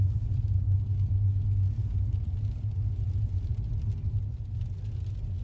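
Steady low rumble of a car driving, heard from inside the cabin: road and engine noise with no clear events.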